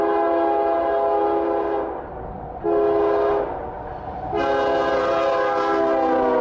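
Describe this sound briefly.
Diesel freight locomotive's multi-chime air horn sounding five blasts over the rumble of the approaching train, ending in a long-long-short-long grade-crossing pattern; the last long blast drops in pitch as the locomotive passes.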